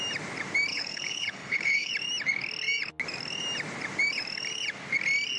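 Seabird colony calling: many repeated high calls, each arching and then dropping at the end, over a loud rushing din. The same stretch of sound plays twice, with a brief dropout about three seconds in.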